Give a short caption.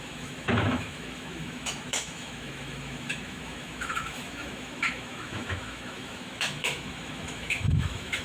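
Metal pots, lids and kitchen utensils clinking and clattering in irregular single clinks.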